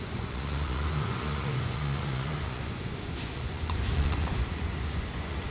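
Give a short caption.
Steady low background rumble.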